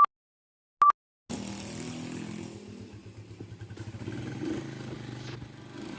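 Two short, loud countdown-leader beeps about a second apart, then from about one and a half seconds in a motorcycle engine running as the bike rides off, its level rising and falling.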